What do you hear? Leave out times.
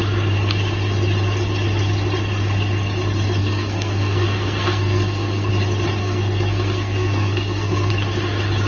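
Hoover DXOA69HC3B washing machine's drain pump running during its Clever Check self-test, a steady hum with water draining and trickling from the drum.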